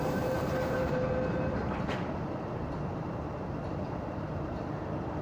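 MTR M-Train doors and platform screen doors closing: a steady two-tone door-closing warning sounds for about two and a half seconds, the doors shut with a short knock about two seconds in, and the waiting train's steady rumble carries on underneath.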